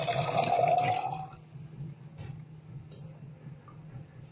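Soaked chickpeas and their water poured into a pressure cooker of thick masala, a wet splashing pour that lasts about a second and a half and then stops.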